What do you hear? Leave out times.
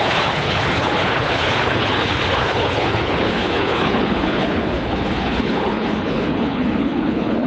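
Boeing 757-224 twin-jet engines spooling up for takeoff.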